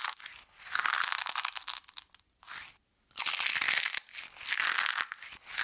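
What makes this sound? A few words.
crispy cups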